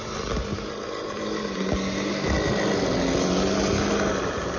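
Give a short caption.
AHM Rivarossi O scale 0-8-0 model steam locomotive running on two-rail track.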